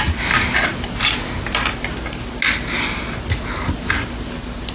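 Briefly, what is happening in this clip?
Plastic LEGO bricks clicking and clattering as they are picked from a pile and pressed together by hand: scattered light clicks.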